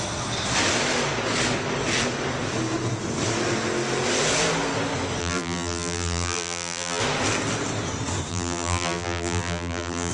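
Monster Mutt monster truck's supercharged big-block V8 running loud, revving hard and surging up and down in pitch as the truck drives over crushed cars.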